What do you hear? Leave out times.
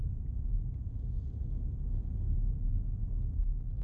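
Steady low rumble of a moving car heard from inside its cabin: engine and road noise while driving.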